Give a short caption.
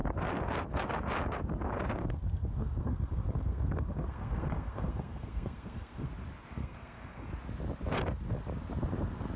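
Wind buffeting the microphone of a camera carried on a moving road bicycle: a loud, low rushing rumble that rises and falls.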